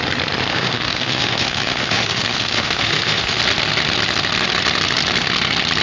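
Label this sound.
drag car engine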